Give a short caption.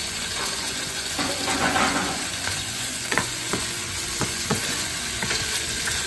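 Mushrooms and roasted pepper strips sautéing in butter in a nonstick skillet: a steady sizzle, with a wooden spatula stirring the vegetables and tapping against the pan a few times.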